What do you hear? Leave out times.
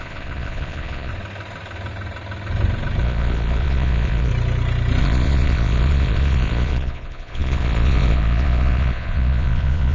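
John Deere 5050D's three-cylinder diesel engine running under load as the tractor pulls a trailer heaped with soil. The engine note is steady and deep, and its loudness steps up and down abruptly a few times.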